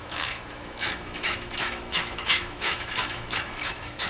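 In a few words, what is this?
socket ratchet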